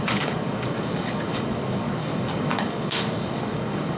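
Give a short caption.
Things in an Easter basket being rummaged through by hand: a few scattered clicks and light rustles.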